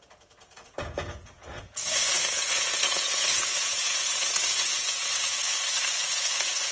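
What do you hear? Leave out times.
Chopped sausage pieces sizzling in hot oil in a nonstick wok, later stir-fried with sliced onions under a wooden spatula.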